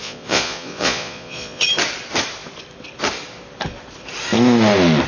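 Roofing fastener work on a flat roof deck: sharp separate knocks, about two a second, as fastener plates are driven down through the insulation. Near the end comes a loud pitched sound lasting under a second that wavers in pitch.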